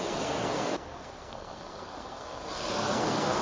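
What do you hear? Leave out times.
Small waves washing up onto a shore of rounded pebbles.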